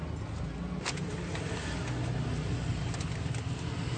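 Steady low rumble of a motor vehicle engine running close by, with a few sharp clicks over it, about a second in and twice near the end.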